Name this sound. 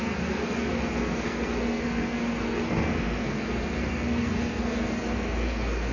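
van door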